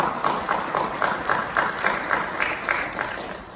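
A small audience applauding, with one clapper close by whose claps stand out at about four a second. The applause stops near the end.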